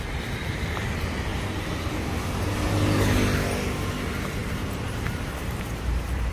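Street traffic, with a motor vehicle passing close by about two and a half seconds in, its engine sound swelling and then fading.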